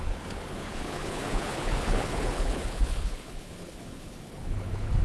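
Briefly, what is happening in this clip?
Ocean surf washing in.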